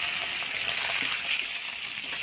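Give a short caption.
Small bajali fish sizzling loudly as they fry in hot oil.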